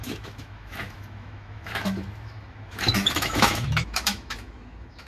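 Hydraulic engine hoist being worked to lift an engine and transmission, with scattered metallic clicks and clinks. A louder clattering stretch comes about three seconds in and ends in a short rising creak.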